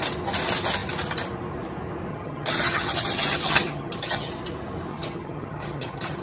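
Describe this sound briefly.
Aluminium foil crinkling and crackling as hands shape and rummage in foil pouches, a string of small irregular crackles.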